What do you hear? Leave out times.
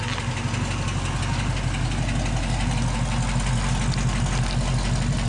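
A 1966 Ford Mustang's 289 V8 idling steadily through its dual exhaust.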